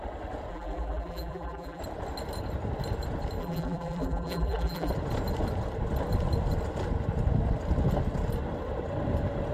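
A vehicle engine running as it drives over a rough dirt road, a low rumble with light rattling that grows louder through the second half. A rooster starts crowing right at the end.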